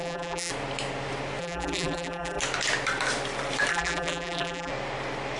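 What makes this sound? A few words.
spray can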